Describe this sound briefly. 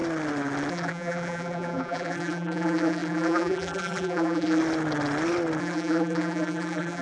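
Small four-stroke single-cylinder dirt bike engine being ridden.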